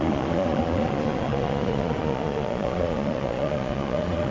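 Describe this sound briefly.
Madrid Metro train running into a station over a steady rumble.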